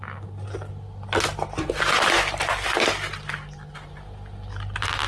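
Packaging being handled and opened, crinkling and crackling in two bursts, a longer one and then a shorter one near the end, with a few light clicks.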